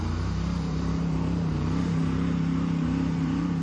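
Truck engine revving up and then held at steady high revs under load, working to pull a vehicle free from deep snow.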